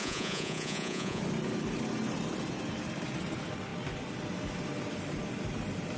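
Honda Scoopy FI scooter's single-cylinder four-stroke engine running at idle, just started. Less than half a second in there is a hiss lasting about a second.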